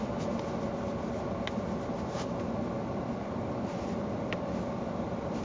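Steady low hum inside a stationary car's cabin, with two faint short ticks, one about two seconds in and one near the end.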